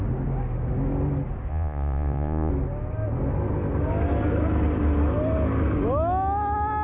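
Motor boat engine running steadily. Near the end its pitch rises sharply as the throttle opens and holds for about a second, then cuts off.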